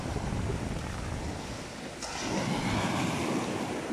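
Shallow sea waves washing up over the sand, with one wave of surf swelling in about two seconds in, and wind buffeting the microphone.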